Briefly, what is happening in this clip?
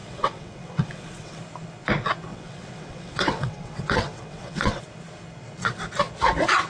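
A kitchen knife knocking and scraping against a cutting board in short, irregular strokes while fat is trimmed from a beef steak.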